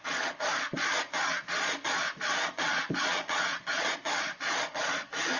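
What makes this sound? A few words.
sanding block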